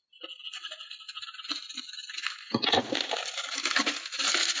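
A white plastic shipping mailer rustling and crinkling as hands open it and rummage inside, with a single sharp tap just before the three-second mark, after which the crinkling grows denser.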